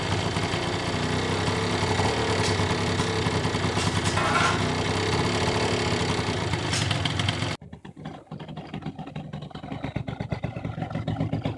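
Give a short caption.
Two-stroke scooter engine of a TGB Bullet 50 RR bored up with a DR Evo 70cc cylinder and Leovince ZX-R exhaust, on its first run: a few short sputters as it is started.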